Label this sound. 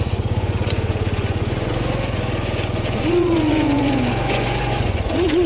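scooter engine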